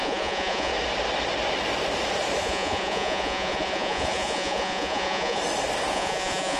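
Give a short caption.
Electric multiple-unit train standing at the platform with its equipment running: a steady, loud noise that doesn't change.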